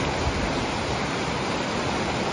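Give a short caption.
Zigzag River, a fast mountain creek, rushing steadily over rocks while running high with snowmelt.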